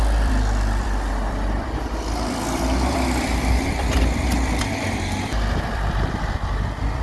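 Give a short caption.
Hyundai Robex 1300W wheeled excavator's diesel engine running under load while digging and loading soil. Its low note steps up and down as the arm and bucket work.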